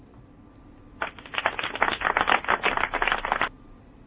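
Computer keyboard typing: a rapid run of clicks lasting about two and a half seconds, starting just over a second in.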